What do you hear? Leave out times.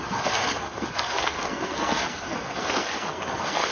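Swamp water sloshing and splashing in repeated surges as a buck's carcass is dragged through it by hand, with wading steps.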